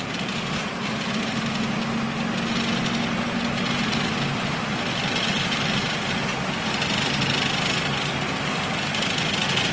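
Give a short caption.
Routemaster double-decker bus engine running on the move, heard from inside on the upper deck: a steady engine drone over road noise that swells and eases.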